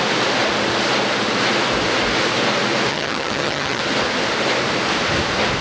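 Riverboat paddlewheel turning and splashing through the water, a steady rushing churn with wind buffeting the microphone.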